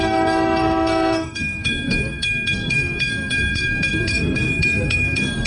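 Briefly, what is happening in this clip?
Level crossing bell ringing rapidly and steadily.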